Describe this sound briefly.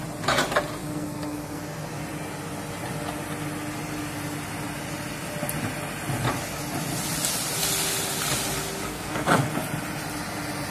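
Komatsu tracked hydraulic excavator's diesel engine running steadily under load as the bucket pushes over trees.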